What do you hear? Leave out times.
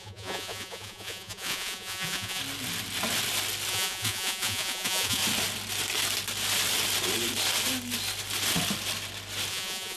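Plastic packaging crinkling and rustling as parts are unwrapped and pulled out of a cardboard box, with a few sharp knocks as pieces are handled or set down.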